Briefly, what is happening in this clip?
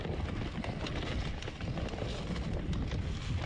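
Gravel bike riding over a bumpy grass single track: wind buffeting the handlebar-mounted camera's microphone, with frequent rattles and knocks from the bike jolting over the rough ground.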